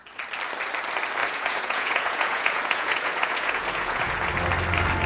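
Audience applause in a hall, starting sharply and building steadily.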